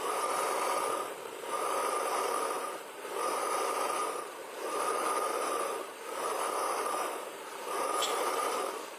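Hornsby 2 hp hot bulb engine being turned over by hand, a breathy whoosh with each slow turn, repeating about every second and a half.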